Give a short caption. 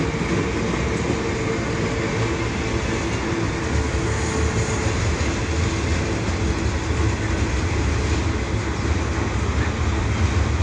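CN double-stack container train's well cars rolling past, a steady rumble of steel wheels on the rails.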